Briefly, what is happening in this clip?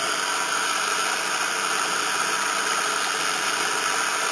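JMD-1 benchtop milling machine running, its 4 mm end mill cutting a square pocket into a duralumin ball: a steady motor-and-spindle whir with cutting noise.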